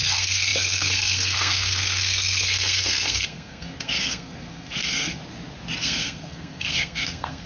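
Tap water running steadily into a bowl of sweet potatoes, cut off abruptly about three seconds in. Then a handheld vegetable peeler scrapes the skin off a sweet potato in short, irregular strokes, about one a second.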